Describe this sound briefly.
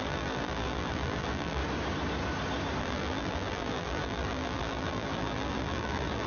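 Heavy surface-mining machinery working: a steady, dense mechanical roar over a strong low hum.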